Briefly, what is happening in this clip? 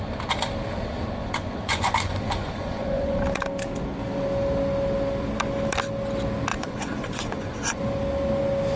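Weihrauch HW5 T revolver firing .22 Magnum (.22 WMR) rounds.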